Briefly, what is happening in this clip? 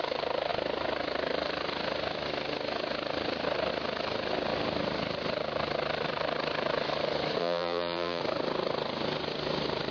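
Eurocopter EC-145 twin-turbine helicopter taking off: loud, steady rotor and turbine noise as it lifts off the pad, hovers and climbs.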